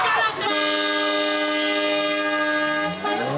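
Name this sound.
car horn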